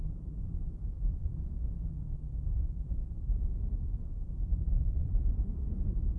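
Deep, steady rumble of an Airbus A320neo's jet engines heard at a distance, swelling slightly about four and a half seconds in.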